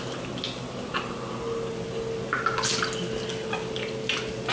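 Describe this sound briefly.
Eating sounds: metal forks clicking and scraping on plates as pasta and salad are picked up, with wet mouth sounds of chewing.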